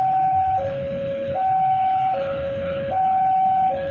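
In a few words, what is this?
level crossing alarm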